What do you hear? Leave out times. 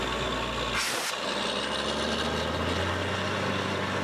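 Truck-mounted borewell drilling rig running steadily.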